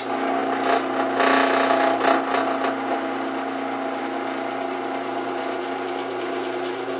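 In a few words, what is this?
drill press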